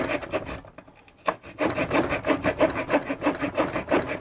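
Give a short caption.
SOG Paratool multi-tool worked rapidly back and forth on wood: a steady rasping in long runs, broken by short pauses.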